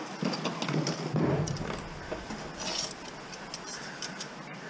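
Loose metal computer parts and hand tools clinking and clattering on a wooden workbench as they are handled, a few separate knocks with one louder knock about one and a half seconds in, then lighter rattling.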